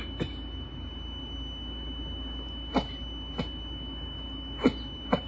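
Several short coughs, spaced a second or two apart, from a person's throat after a big dab hit. Under them is a steady high-pitched tone from the Dablamp e-rig's circuitry.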